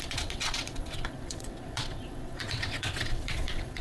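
Computer keyboard being typed on: a quick run of keystrokes at the start, a few single taps, then another quick run near the end.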